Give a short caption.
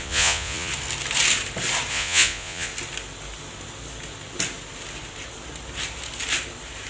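Fresh, oiled rechta noodles being loosened and separated by hand in a wooden bowl before steaming: a series of soft rustling strokes.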